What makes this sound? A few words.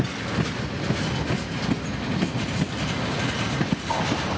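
freight train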